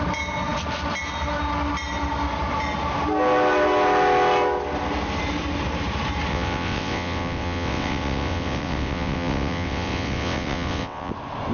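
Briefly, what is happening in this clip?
Diesel freight locomotive horns blowing long crossing blasts several times.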